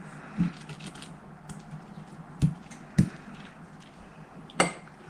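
Metal spoon spreading tomato sauce over a tortilla on a plate: faint soft scraping with a few light knocks and clicks, the sharpest near the end.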